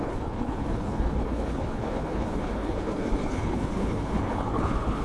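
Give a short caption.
Street traffic and a steady low rumble of wind on the microphone from a moving city bicycle.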